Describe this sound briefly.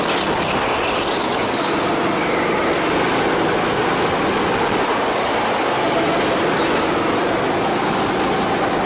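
Go-kart engine running, its pitch rising and falling again and again as the kart speeds up and slows for corners. Tyres squeal briefly several times.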